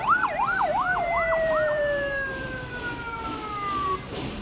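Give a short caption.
Police motorcycle sirens.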